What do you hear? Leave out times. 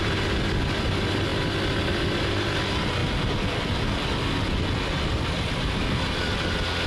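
Honda Super Cub C50's small 49 cc four-stroke single-cylinder engine running under way at a steady cruising pace.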